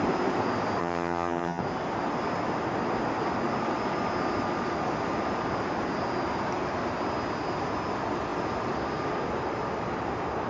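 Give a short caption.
Steady outdoor city roar heard from a high rooftop, a dense rushing noise with no clear pitch.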